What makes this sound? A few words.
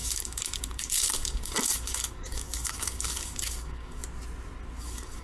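card pack wrapper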